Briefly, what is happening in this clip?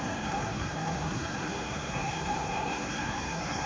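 Mitsubishi Canter's 4M50 four-cylinder turbo diesel idling steadily, a low rumble with a steady high whine over it.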